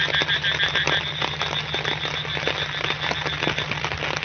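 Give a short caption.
Frogs calling in a rapid pulsed trill chorus.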